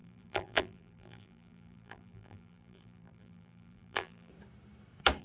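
Push-pin fasteners of a stock Intel CPU cooler snapping into the motherboard's mounting holes as the cooler is pressed down: four sharp plastic clicks, two in quick succession under a second in, then one after about four seconds and another about a second later.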